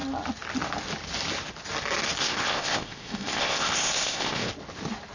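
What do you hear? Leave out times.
Plastic bubble wrap crinkling and rustling in uneven bursts as hands work at it and pull it open.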